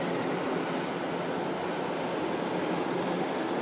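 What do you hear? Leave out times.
São Paulo metro trains: a train's motors hum, with a whine rising slowly in pitch as it gets moving.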